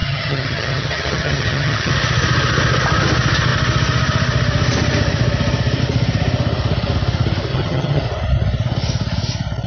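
A small engine running close by with a fast, even firing pulse, growing louder over the first three or four seconds and then slowly fading, like a vehicle passing.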